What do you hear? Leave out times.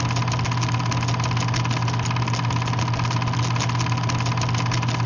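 Film projector running.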